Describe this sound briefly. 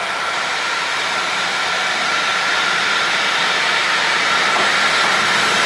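A train running past on the rails, its rushing noise growing steadily louder as it comes closer.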